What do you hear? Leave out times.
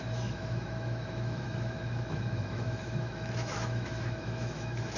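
Skyrail suspended people-mover car running slowly through a station, heard on board: a steady low hum with a regular pulse, a few steady tones above it, and scattered clicks and rattles.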